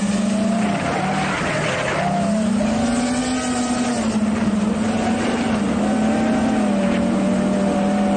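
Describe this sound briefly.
Beagle Drone Kit 2 FPV quadcopter's brushless motors and propellers whining, heard from the camera mounted on the drone.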